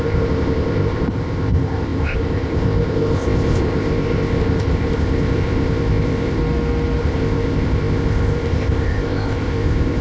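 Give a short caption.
Steady low rumble of jet aircraft engines at an airport, with a constant droning hum over it.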